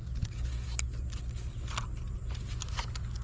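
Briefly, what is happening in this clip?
Small electric grass trimmer's head-mounted motor running with a steady low hum, with scattered sharp clicks over it.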